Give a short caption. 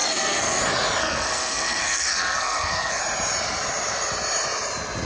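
Whine of a Freewing electric ducted-fan RC jet flying away.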